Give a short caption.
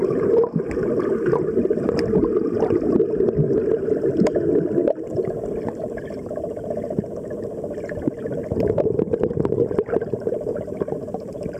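Muffled underwater water noise picked up by the camera while snorkeling: a steady, low, churning wash with gurgles and faint clicks.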